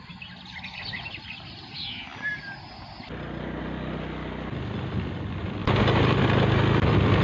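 A few short bird chirps over outdoor background noise. After a cut, a steady rushing noise with a low hum follows, and it gets suddenly louder about six seconds in.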